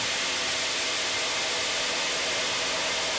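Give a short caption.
Belt grinder running steadily while a steel knife blade, clamped in a bevel jig, is ground against the abrasive belt: a continuous grinding hiss over the motor's steady hum.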